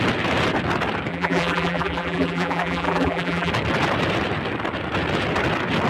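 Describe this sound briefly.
Loud wind buffeting on the microphone from travelling at speed, with the running noise of the vehicle underneath.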